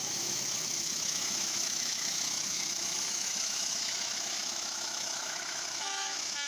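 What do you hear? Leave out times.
Diesel locomotive hauling a long-distance passenger train approaching and passing at speed.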